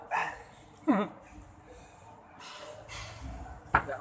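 Two short yelp-like vocal calls, each falling in pitch, near the start and about a second in. Then a person slurps up a mouthful of instant noodles.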